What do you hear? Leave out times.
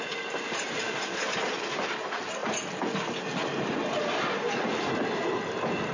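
Steam-hauled passenger train passing close by, its wheels clicking and clattering over the rail joints.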